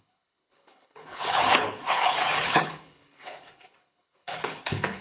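Hard plastic tool-holder rack being handled against plastic pegboard panels: a long stretch of scraping and rubbing with two sharp knocks, then a shorter clatter near the end.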